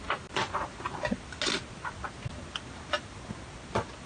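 Crinkles, clicks and taps as a plastic laminator carrier sheet is peeled open and gold transfer foil is handled, coming irregularly, with a slightly longer rustle about one and a half seconds in.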